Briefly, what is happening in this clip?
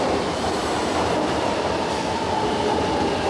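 São Paulo Metro Line 1 train pulling into the platform and braking.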